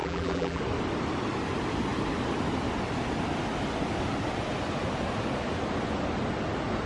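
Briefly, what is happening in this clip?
Steady rush of the Wailuku River's cascading waterfalls and pools.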